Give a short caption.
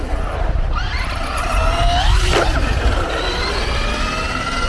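Traxxas Rustler 4x4 VXL radio-controlled stadium truck being driven hard on a 2S LiPo, its brushless motor whining with the pitch rising and falling as the throttle is worked.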